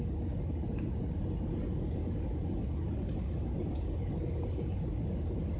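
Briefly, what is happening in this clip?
Jet airliner cabin noise during the final approach and landing.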